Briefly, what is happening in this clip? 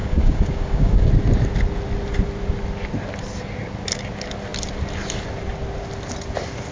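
A climber ascending a rope on a hitch and rope-wrench system, heard from a head-mounted camera.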